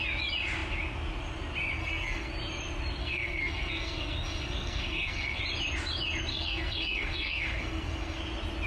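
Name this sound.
birds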